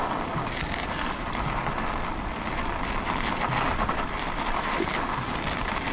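E-bike tyres rolling over crusted snow and ice: a steady noisy hiss with scattered small crackles and a low rumble.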